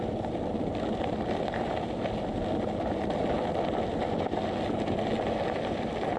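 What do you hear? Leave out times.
Steady rushing noise of riding a bicycle: tyres rolling on the road and air moving past the microphone, holding an even level with no distinct events.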